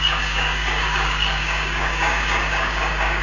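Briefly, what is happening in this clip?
H0-scale model steam locomotive hauling a passenger train along the layout: a steady hiss.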